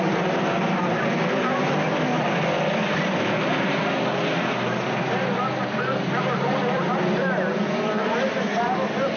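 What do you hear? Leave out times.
A pack of four-cylinder sport compact race cars running together around a dirt oval, their engines revving up and down through the corners in a steady din.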